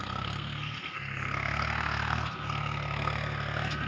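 Mahindra tractor's diesel engine running steadily, a low even rumble that grows a little louder over the first two seconds.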